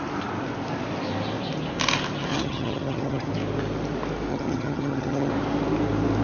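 Dogs and puppies eating rice from a plastic tray: faint chewing and snuffling ticks, with a sharp knock about two seconds in. A low motor hum grows louder toward the end.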